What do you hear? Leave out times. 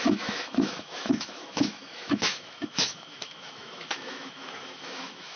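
Dried coca leaves being crushed into mambe.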